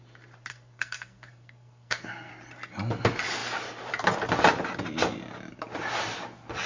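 LEGO plastic parts being handled: a few light clicks, then from about two seconds in, ragged scraping and rubbing as a section of the set is slid along the surface and pressed onto the rest of the build.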